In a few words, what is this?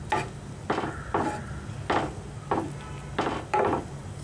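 pouring and stirring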